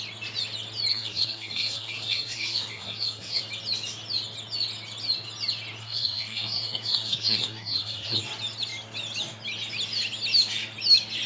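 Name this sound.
chick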